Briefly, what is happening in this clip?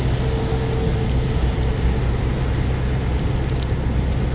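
Steady car-interior road and engine noise while driving on a wet dual carriageway, with scattered light ticks of raindrops hitting the windscreen.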